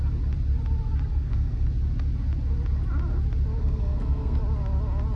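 Steady low rumble of a 2000 GMC Sierra pickup rolling slowly along a sandy dirt road, heard from inside the cab. A faint wavering buzz joins in about halfway through.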